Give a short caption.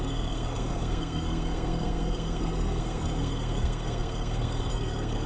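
Kawasaki Versys 250 engine running while riding, with steady engine and road noise.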